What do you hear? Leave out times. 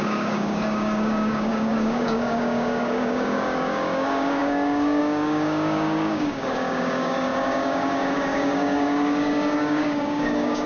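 Volkswagen Vento VR6 race car's VR6 engine heard from inside the cabin, revving hard under racing load.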